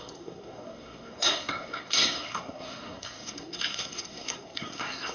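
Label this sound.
cutlery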